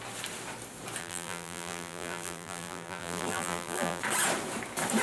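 Zipper on the green patrol bag of a USGI Modular Sleep System being pulled shut by hand. Faint fabric rubbing at first, then several short, quick zipping strokes over the last two seconds.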